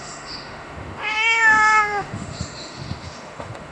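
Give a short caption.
Domestic tabby cat meowing.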